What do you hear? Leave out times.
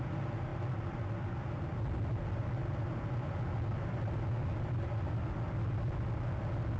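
Steady, loud low-pitched mechanical drone with a constant hum, unchanging throughout.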